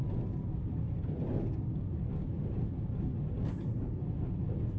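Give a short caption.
Diesel locomotive running steadily as the train rolls along the track, a dense low rumble.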